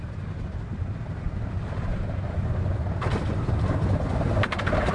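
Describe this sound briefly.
A one-third-scale, 15-inch-gauge Romney, Hythe & Dymchurch Railway steam locomotive and its train running past at speed, with a rapid clatter of wheels over the track.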